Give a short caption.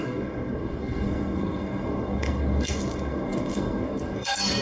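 Stainless-steel kitchenware clinking as it is handled.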